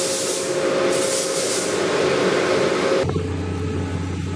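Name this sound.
machine engine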